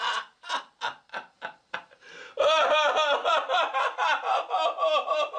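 Laughter in quick, repeated pitched bursts, which grows louder and denser about two seconds in.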